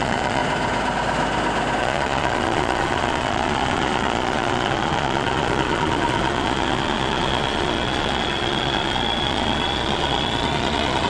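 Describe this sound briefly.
Heavy truck engine running as a tandem-axle wrecker drives by slowly, growing louder as it approaches.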